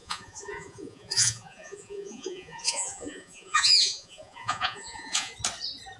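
A bird chirps once about three and a half seconds in, the loudest sound, over scattered light clicks and taps of chainsaw parts and hand tools being handled on a workbench.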